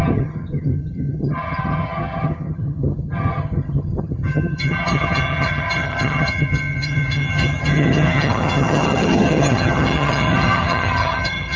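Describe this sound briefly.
Amtrak SC-44 Charger locomotive's horn sounding a series of blasts, one chord of several notes: two short blasts.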